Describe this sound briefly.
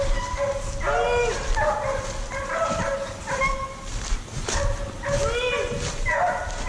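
Hunting hounds baying.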